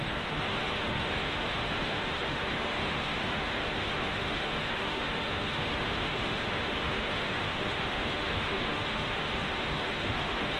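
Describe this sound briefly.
Loud, steady hiss of static, like white noise, with no change in it and no other sound.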